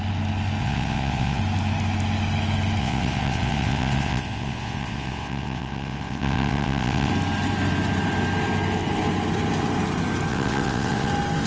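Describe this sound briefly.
John Deere 6920 tractor's six-cylinder diesel running steadily under load as it pulls a seed drill through the field, getting louder as it comes closer. A thin steady whine sits above the engine in the later part, and the sound jumps abruptly several times.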